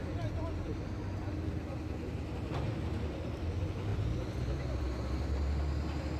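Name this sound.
heavy machinery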